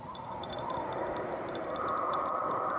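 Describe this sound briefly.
The soundtrack of a video playing through a laptop's small speakers.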